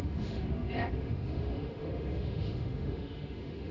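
Outdoor street ambience: a steady low rumble with a few faint voices in the background.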